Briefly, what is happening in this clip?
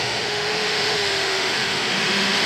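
Off-road 4x4 engines revving unevenly under load on a rough dirt trail, the pitch rising and falling.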